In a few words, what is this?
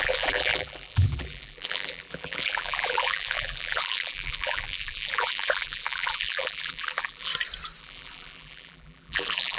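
water pouring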